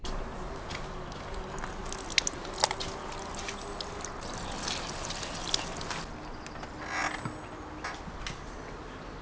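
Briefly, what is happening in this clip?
Oranges being cut with a knife and squeezed by hand, juice dripping into a plastic bowl of salmon.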